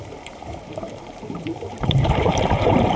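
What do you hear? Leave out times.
Scuba diver breathing through a demand regulator underwater: a hissing inhale through the regulator.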